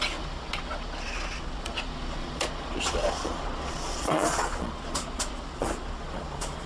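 Handling noise from a countertop electric grill being turned round on a stainless steel table: a few light clicks of plastic, then one short, louder bump about four seconds in as the appliance is set down on the steel.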